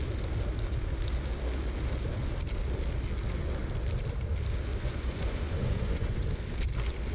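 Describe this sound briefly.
Steady wind rumble on the microphone while riding along a wet street, with road noise and scattered small clicks and knocks.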